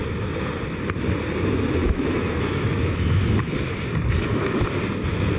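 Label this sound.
wind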